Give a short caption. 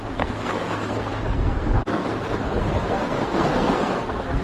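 Boat-wake waves lapping and washing against the riverbank, with wind on the microphone.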